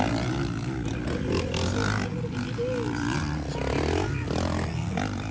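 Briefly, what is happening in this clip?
Motocross bike engines revving hard as the bikes pass close by, the pitch rising and falling several times as the riders work the throttle and shift.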